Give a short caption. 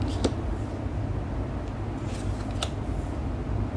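Magic.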